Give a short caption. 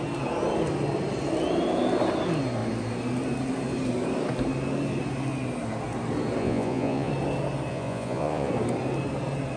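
Miele vacuum cleaner running continuously, its motor whine wavering and rising in pitch now and then.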